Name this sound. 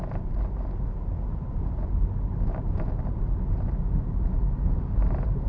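car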